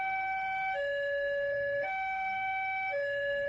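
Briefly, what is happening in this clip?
Railway level-crossing alarm sounding from the crossing's horn loudspeaker.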